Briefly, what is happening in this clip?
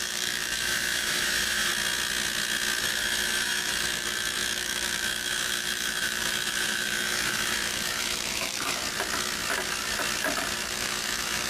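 Ultrasonic cleaner running with a pistol frame submerged in its tank: a steady buzz.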